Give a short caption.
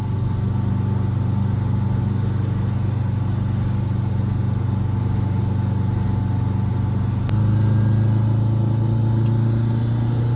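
Big-turbo Subaru WRX's turbocharged flat-four running at a steady cruise.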